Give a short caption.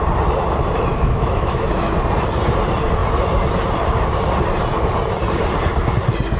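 Diesel locomotive horn sounding a chord of several notes in three blasts: a long one, a longer one.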